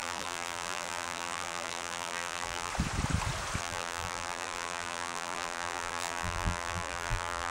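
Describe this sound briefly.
Steady trickle of water flowing at a beaver dam.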